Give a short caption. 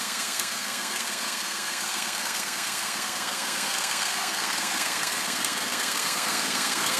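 Husqvarna YTH2448 lawn tractor's Briggs & Stratton engine running steadily at a constant speed.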